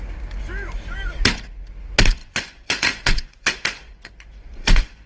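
Shotguns firing a rapid volley from more than one gun, about nine shots over three and a half seconds, starting about one and a half seconds in, with the last and loudest shot near the end.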